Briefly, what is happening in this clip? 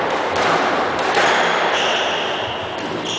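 Squash rally.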